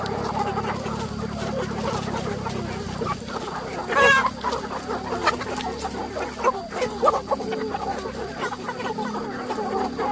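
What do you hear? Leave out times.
A large flock of chickens clucking as they crowd in to be fed, with scattered sharp ticks.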